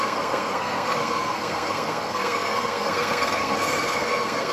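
The Breville Barista Express BES870's built-in conical burr grinder running steadily, grinding coffee beans on a fine setting into the portafilter for a single dose, with a whirring hum and a slightly wavering whine.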